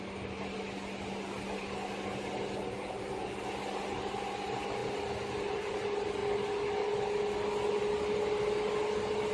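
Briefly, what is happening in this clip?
Seibu 2000 series electric train running, heard from aboard.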